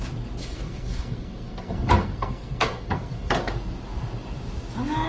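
Refrigerator door being opened and things inside handled: a few sharp knocks and clicks between about two and three and a half seconds in.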